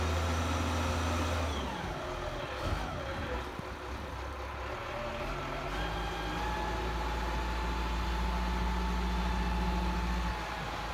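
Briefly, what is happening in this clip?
Diesel engine of a Texoma 900T crawler rotary drill running under changing load as the auger drills and is lifted out full of soil, the engine note stepping up and down with a whine that glides up and down.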